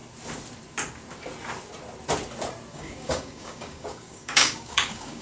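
Wooden puzzle shapes clacking and tapping against a wooden form board on a tabletop: scattered light knocks, with two louder ones near the end.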